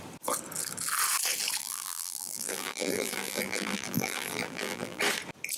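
A Bourbon Elise chocolate-cream wafer stick being bitten while still in its foil-lined plastic wrapper. The wrapper crinkles and the wafer crunches in a dense, crackly run with brief breaks, about three seconds in and again near the end.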